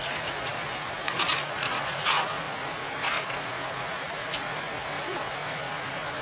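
Metal swing set squeaking and clinking a few times as it swings. The loudest sounds come about one and two seconds in, over a steady faint hum.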